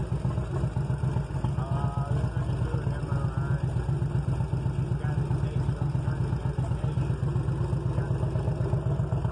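2001 Indian Spirit's S&S 88 cubic-inch V-twin idling with a steady, even beat, running properly on its freshly cleaned and adjusted S&S Super E carburetor after sitting for years.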